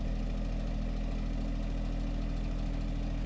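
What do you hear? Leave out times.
A John Deere compact tractor's diesel engine idling steadily.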